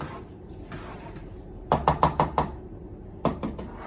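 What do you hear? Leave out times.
Black spoon stirring wet corn kernels in a saucepan, scraping and knocking against the pot.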